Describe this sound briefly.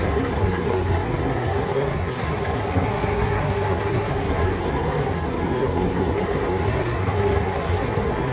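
Daihatsu Zebra van climbing a steep road under load, heard from inside the cabin: a steady engine drone with a high, steady whine on top.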